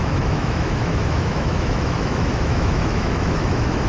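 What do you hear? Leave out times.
Waterfall.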